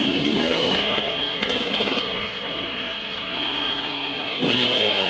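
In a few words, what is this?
dirt bike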